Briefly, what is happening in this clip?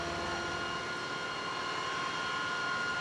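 Flight-line jet engine noise: a steady whine of several high tones over a roar.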